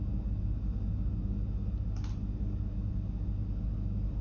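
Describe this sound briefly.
Pesa Elf electric multiple unit running along the line, heard from inside the train.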